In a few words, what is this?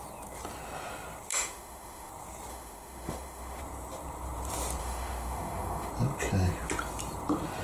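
room tone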